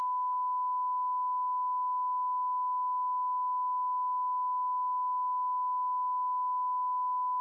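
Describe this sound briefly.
Continuous 1 kHz sine-wave line-up tone, a single pure pitch held at a constant level without a break: the reference tone that accompanies a television test card.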